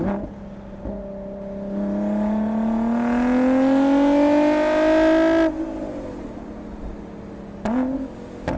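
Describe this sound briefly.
Ford GT's twin-turbo 3.5-litre V6 through a QuickSilver Inconel exhaust, revving hard several times.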